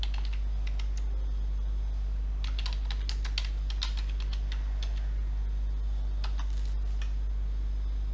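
Typing on a computer keyboard: short keystroke clicks in three scattered bursts, near the start, around the middle and near the end, as a shell command is entered. A steady low electrical hum runs underneath.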